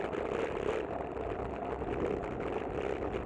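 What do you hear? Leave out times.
Steady wind and rolling noise of a bicycle ride, mixed with the hum of motor traffic on the roadway alongside.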